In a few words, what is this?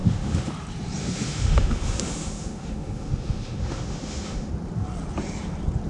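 wind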